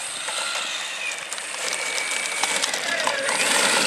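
Engine of a large RC model Cessna running on the ground with a fast mechanical rattle, growing steadily louder.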